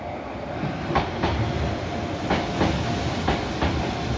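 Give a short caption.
Level-crossing warning bell ringing steadily while a Keihan 600-series two-car tram approaches and pulls into the station.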